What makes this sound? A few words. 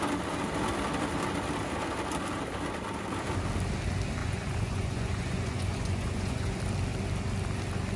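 rain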